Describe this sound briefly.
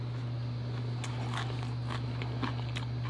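A person chewing a mouthful of food close to the microphone, with small crunchy clicks scattered throughout, over a steady low hum.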